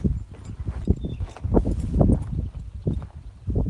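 Hoofbeats of a horse walking on loose dirt, a series of irregular, dull steps.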